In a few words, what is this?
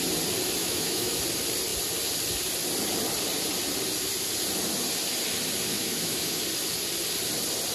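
water spray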